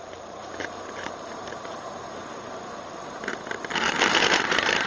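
Dashcam audio from inside a moving car: steady engine and road noise with a couple of faint clicks. About four seconds in, a loud, harsh rushing noise rises sharply and takes over.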